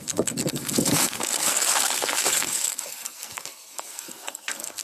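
Korean pine branches rustling and crackling, needles and twigs brushing and snapping in a dense run of small clicks. It is loud for about the first three seconds, then quieter.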